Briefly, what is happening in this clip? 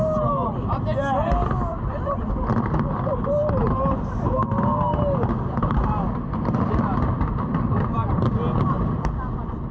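Aerial fireworks going off in a continuous barrage of bangs and crackles over the chatter of a large crowd.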